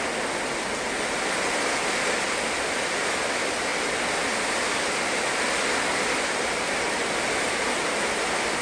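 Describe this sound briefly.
Heavy downpour: steady, loud hiss of rain pelting a flooded asphalt road.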